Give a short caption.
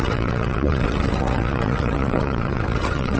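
Land Rover engine running at crawling pace over a rocky track, a steady low rumble.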